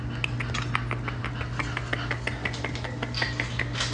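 Quick, irregular small clicks and smacks, several a second, over a steady low hum.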